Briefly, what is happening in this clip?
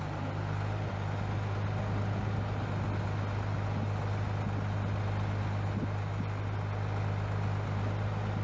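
Cummins ISC 8.3-litre inline-six turbo diesel of a Ford L8000 dump truck idling steadily.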